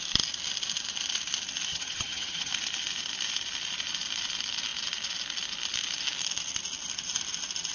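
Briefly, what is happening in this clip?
Automatic arc welding along the seam of a steel light pole: a steady crackling hiss from the welding arc, with spatter crackle.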